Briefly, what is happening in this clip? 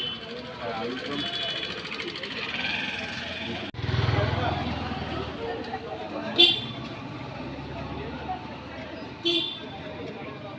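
Street noise with three short, loud vehicle-horn toots.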